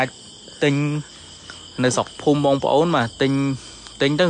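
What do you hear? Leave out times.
A man speaking in short phrases, over a steady high chirring of insects.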